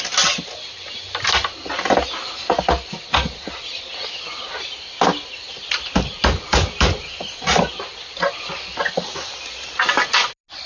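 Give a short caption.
Irregular knocks, taps and clicks from bamboo being worked by hand.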